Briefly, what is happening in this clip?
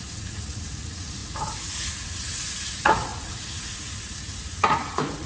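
Sliced carrots going into hot oil and butter in a non-stick pan.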